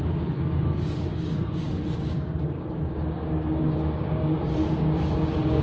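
A steady low machine hum, like a motor running, with short bursts of hiss now and then.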